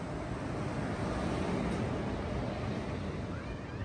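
Indian Railways express train pulling into a station platform behind an electric locomotive. The locomotive and wheels rumble loudly on the rails, building to a peak about two seconds in as the locomotive passes close by, then easing a little.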